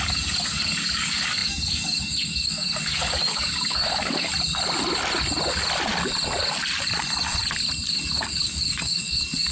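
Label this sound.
water splashing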